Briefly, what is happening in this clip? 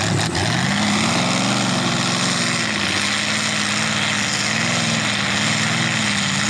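Mega truck's engine working under load through deep mud, its pitch rising and falling in repeated waves as the throttle is worked.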